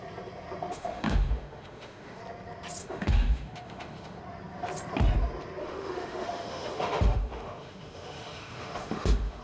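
Sledgehammer strikes: five thuds, evenly about two seconds apart.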